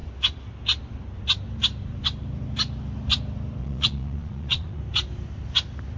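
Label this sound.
red-winged blackbird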